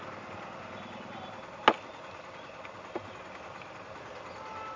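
Steady street background noise, with one sharp knock about two seconds in and a lighter knock about a second later, from a tin being tapped and set down on a wooden stall table.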